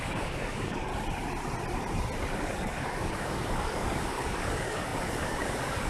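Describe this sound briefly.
River rapids and a waterfall rushing.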